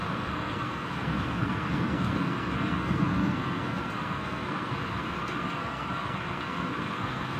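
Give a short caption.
Steady rain during a thunderstorm.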